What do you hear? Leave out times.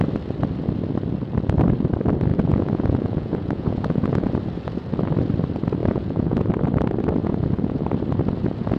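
Wind rushing and buffeting against the microphone of a camera mounted on an aircraft in flight: a loud, steady roar with constant crackling.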